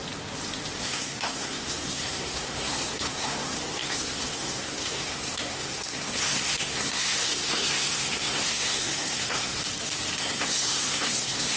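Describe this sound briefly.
Marinated chicken pieces sizzling in a nonstick frying pan as they are stirred and turned with wooden utensils, which click and scrape against the pan now and then.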